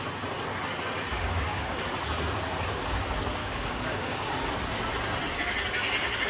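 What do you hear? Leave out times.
Big Thunder Mountain Railroad mine-train roller coaster running along its track, heard from the front row as a steady rumbling noise.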